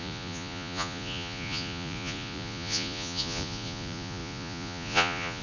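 Spoonfuls of yogurt squishing onto raw chicken pieces in a bowl, with a few light clicks of the metal spoon, the sharpest about five seconds in, over a faint steady hum.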